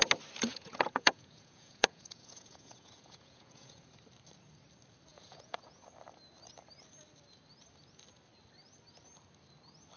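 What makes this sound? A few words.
digging stick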